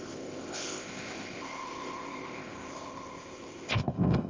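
Automatic tunnel car wash running: a steady rush of water spray and machinery hum with a faint steady tone. Two loud thumps come close together about four seconds in.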